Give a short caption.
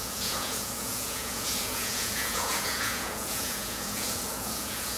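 Water spraying steadily from a handheld shower head in a tiled shower while a dog is bathed, a constant hiss.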